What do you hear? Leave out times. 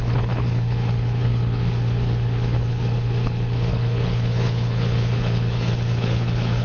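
Motorboat engine running steadily at cruising speed, a constant low drone that does not change, with water rushing past the hull.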